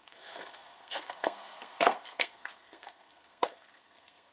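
A few light, irregular knocks and clatters as a Homelite electric chainsaw is picked up and handled, its motor not running. A short rustle follows near the end.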